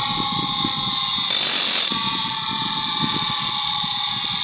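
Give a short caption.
Bench grinder's abrasive wheel running with a steady whine and a low, irregular rattle.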